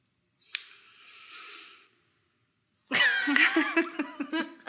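A soft breathy huff about a second in, then women laughing, loud and bubbly, for about two seconds.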